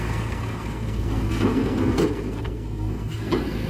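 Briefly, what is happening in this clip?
Diesel engines of a JCB 3DX backhoe loader and a Swaraj 735 FE tractor running steadily while the backhoe loads soil into a steel tractor trolley.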